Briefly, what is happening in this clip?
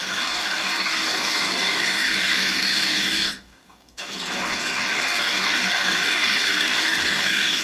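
A bowl gouge with a 40/40 grind taking a pull cut on a wooden bowl blank spinning on an electric lathe at about 1,000 rpm. The shavings peel off with a loud, steady shearing hiss.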